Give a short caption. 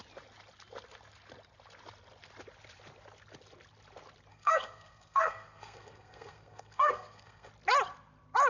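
Appenzeller Sennenhund splashing as it runs and wades through shallow water.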